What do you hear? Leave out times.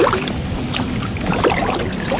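Kayak paddle strokes through shallow water: the blade dipping, splashing and dripping, with a few sharp knocks.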